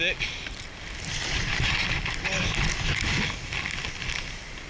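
Skis pushing through deep powder snow: a rushing swish that swells about one and a half seconds in, with a few sharp clicks.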